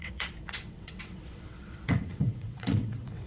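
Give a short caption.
Irregular sharp plastic clicks and scrapes as a flathead screwdriver pries the snap-on plastic end cap off a Maxtor OneTouch III Mini external hard drive case.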